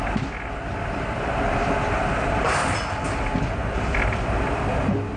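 Passenger train coach running along the track: a steady low rumble of wheels on rail, with a few sharp knocks, the clearest a little under three seconds in.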